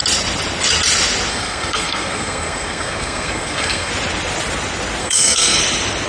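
Scattered sharp metallic clicks and clinks of a wrench working the bolts on a steel tyre-support stand as they are tightened to lock its width; the loudest pair comes about five seconds in.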